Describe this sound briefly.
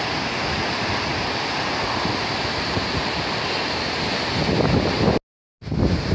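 The River Ogmore in flood rushing and churning through the arch of an old stone bridge: a loud, steady noise of fast water.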